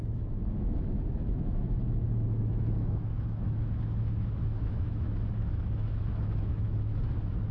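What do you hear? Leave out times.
Pickup truck driving on a dirt road, heard from inside the cab: a steady low engine drone.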